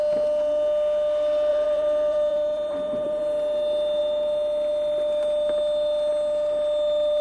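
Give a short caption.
Trash compactor pressing cardboard and paper.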